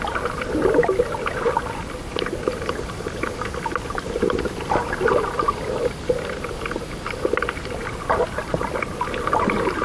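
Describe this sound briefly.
Underwater ambience picked up through a camera's waterproof housing.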